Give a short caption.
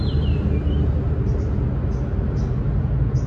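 Powered tailgate of a Toyota Corolla Cross closing from the key fob.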